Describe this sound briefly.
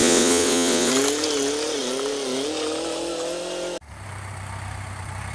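Kubota L5018 tractor's diesel engine running steadily while working.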